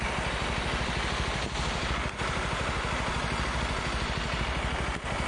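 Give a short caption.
Road traffic under an elevated expressway: cars, taxis and motorcycles passing with a steady low rumble.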